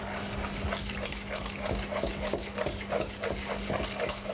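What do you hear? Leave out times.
Wire balloon whisk beating an olive oil and honey marinade in a stainless steel bowl: quick, rhythmic scraping and clinking of the wires against the steel.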